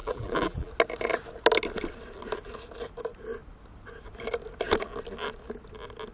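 Handling noise as a camera is carried and set down: irregular scraping and rustling, with crunching in dry leaf litter and a few sharp knocks, the loudest about one and a half and four and a half seconds in.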